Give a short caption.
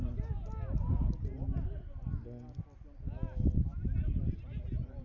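Indistinct voices of footballers calling out across the pitch, in short scattered shouts, over a steady low rumble.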